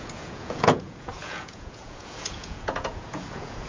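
Small metal parts of a Honda-clone engine's carburetor being handled and fitted back together at the float bowl: one knock about half a second in, then a few light clicks.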